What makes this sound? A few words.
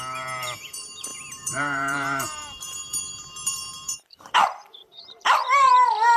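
sheep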